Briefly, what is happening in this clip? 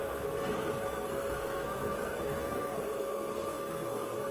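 Colchester Tornado 80 slant-bed CNC lathe cutting a spinning metal bar under coolant spray: a steady machining noise with a constant whine at a few fixed pitches.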